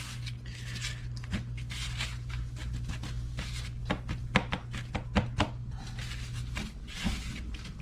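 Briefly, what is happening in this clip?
Hands pressing and patting pieces of marinated fish into flour on a paper plate, soft rubbing and patting with several sharper taps.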